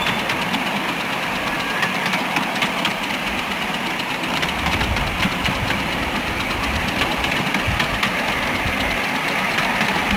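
Miniature live-steam train on 10¼-inch gauge track, heard from the passenger carriages: a steady running rumble of the train with sharp wheel clicks now and then.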